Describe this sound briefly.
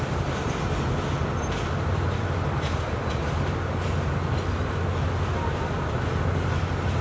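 Diesel trains moving on the tracks close by: a steady low diesel engine drone over the rumble of wheels on the rails, without a break.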